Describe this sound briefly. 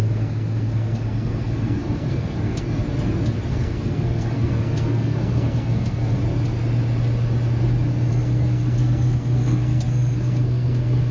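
Vehicle heard from inside its cabin while driving: a steady low engine and road drone.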